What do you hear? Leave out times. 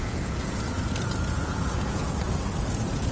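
Fire burning steadily: a low, even rushing noise with scattered faint crackles.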